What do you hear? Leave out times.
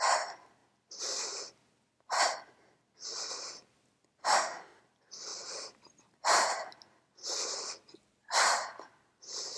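A woman breathing hard in time with one-legged dumbbell rows.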